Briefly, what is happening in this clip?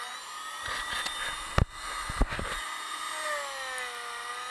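Энкор plunge router with a 25.4 mm cove bit cutting a groove into an aerated concrete block. Its high motor whine dips in pitch and comes back up again and again as it cuts.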